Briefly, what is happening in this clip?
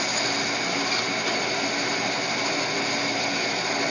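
Band saw running steadily as a doughnut is sliced on it.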